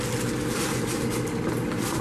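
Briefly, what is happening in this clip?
Packing paper rustling and crinkling as it is pulled out of a new handbag and crumpled, in a few short bursts.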